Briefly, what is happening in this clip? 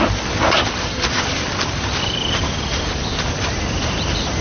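Insects trilling in dry grassland.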